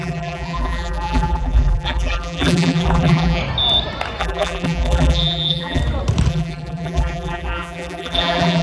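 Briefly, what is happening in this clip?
Volleyball being played in a gym hall: players' voices calling out, and several sharp smacks of the ball being hit.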